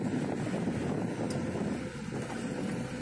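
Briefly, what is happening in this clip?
Caterpillar hydraulic excavator's diesel engine running hard under load as its bucket pushes a log truck through mud, with scattered sharp clicks over the steady engine noise.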